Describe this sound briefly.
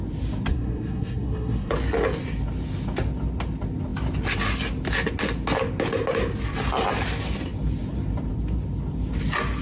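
Spatula scraping thick cake batter out of a plastic mixing bowl and dropping it into a foil baking pan, in scattered short scrapes and taps, over a faint steady background hum.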